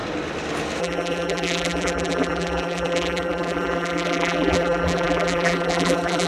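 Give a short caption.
Metro-North passenger train rolling past close by.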